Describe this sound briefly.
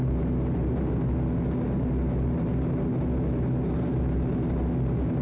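Cabin noise of a Bombardier Dash 8-Q400 on the ground: its Pratt & Whitney PW150A turboprops and six-blade propellers running in a steady drone with several held hum tones over a low rumble, with tyre and airframe rumble beneath.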